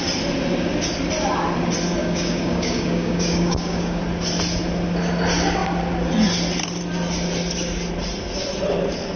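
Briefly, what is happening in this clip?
A PP hollow sheet printing and box-cutting machine running with a steady hum.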